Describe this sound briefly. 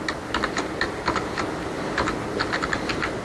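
Typing on a computer keyboard: irregular runs of key clicks.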